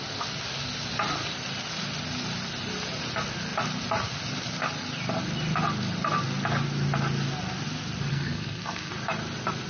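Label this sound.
frying food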